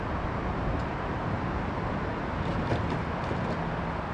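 Steady street ambience of road traffic and wind noise, with a couple of faint clicks about one and three seconds in.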